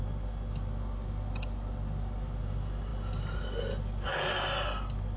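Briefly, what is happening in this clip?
A few faint computer mouse clicks over a steady low electrical hum.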